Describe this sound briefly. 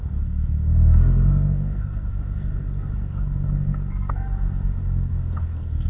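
Car engine and road noise heard from inside the cabin while driving. The low engine note shifts in pitch a few times as the throttle changes.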